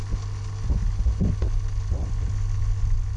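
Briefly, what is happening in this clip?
Steady low hum of an aquarium filter motor.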